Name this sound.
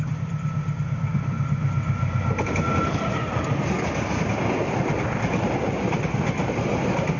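train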